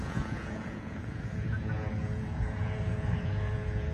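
Twin electric motors and 14x6 propellers of a Flex Innovations Twin Otter RC model plane running, a steady hum of several tones that sets in about one and a half seconds in.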